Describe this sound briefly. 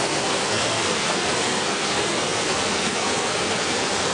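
Waterfall plunging into a rock pool.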